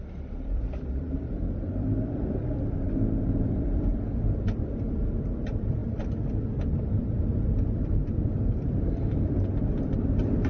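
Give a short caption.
BMW car driving, with engine and road noise heard from inside the cabin.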